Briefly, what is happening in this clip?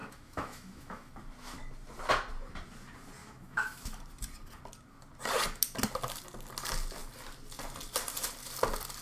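An Upper Deck Allure hockey card box being opened and its foil packs torn open: irregular tearing and crinkling of wrappers, with short clicks and taps of cards and cardboard handled on the counter.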